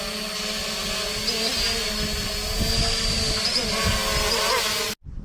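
Holybro X500 V2 quadcopter's motors and propellers humming steadily in a hover, the pitch briefly wavering a few times from about one and a half seconds in. The hum cuts off suddenly near the end, followed by wind rumbling on the microphone.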